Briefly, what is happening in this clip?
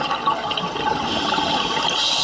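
Scuba diver breathing through a regulator underwater.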